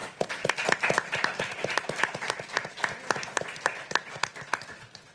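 Audience applauding, the clapping thinning out and dying away about four and a half seconds in.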